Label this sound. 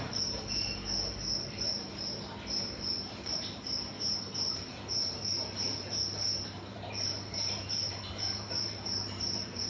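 cricket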